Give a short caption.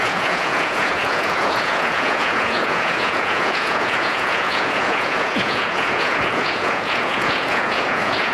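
A live audience applauding: many hands clapping together at a steady, even level, breaking out suddenly and never letting up.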